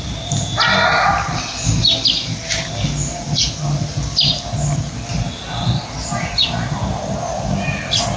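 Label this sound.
bird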